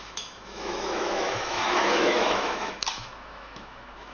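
Glued-down floor covering being torn up off the floor by hand: a drawn-out ripping that swells and fades over about two and a half seconds, ending in a sharp snap about three seconds in.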